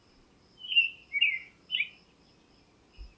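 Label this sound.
songbird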